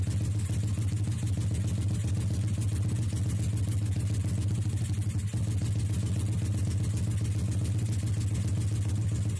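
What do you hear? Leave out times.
Modified Yamaha Jupiter Z's four-stroke single-cylinder engine idling steadily through an aftermarket racing exhaust, with a loud, helicopter-like beat.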